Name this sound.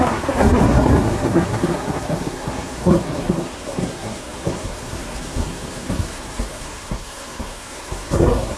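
thunderstorm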